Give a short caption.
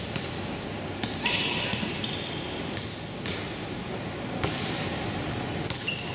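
Basketball game in a gym: the ball bouncing on the court with scattered thuds and short high squeaks, over a steady murmur of voices.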